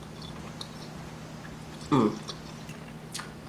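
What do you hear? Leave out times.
Close-miked chewing and mouth sounds of a person eating pancakes with peach compote and home fries, with scattered small clicks and smacks, over a steady low hum.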